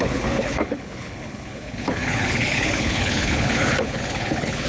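Steady low outdoor rumble with several sharp knocks scattered through it, one at a time a second or two apart.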